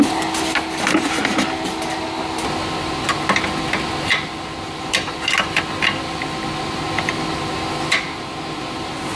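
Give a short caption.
Irregular metallic clicks and knocks of hand tools and parts being handled in a truck's engine bay, over a steady low hum. A duller stretch follows.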